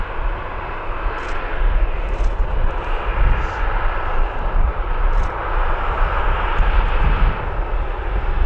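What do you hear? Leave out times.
Boeing 737-800 taxiing on idle thrust: its jet engines make a steady hiss with faint high tones over a heavy low rumble.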